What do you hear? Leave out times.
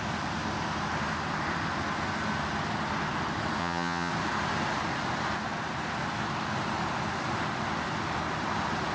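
Claas Lexion 8800 combine harvester running while harvesting wheat: a steady engine drone under dense machinery noise from the header and threshing.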